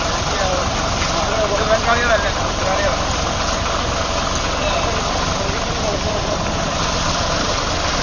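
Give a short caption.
Bus engine idling steadily, with people talking faintly around it.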